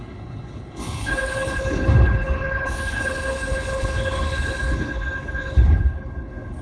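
Door-closing sequence on a resistor-control Seoul Subway Line 1 train car. A steady high buzzer tone sounds for about three and a half seconds. Then comes a hiss as the sliding doors close, a thump as they shut, and a low hum starting near the end.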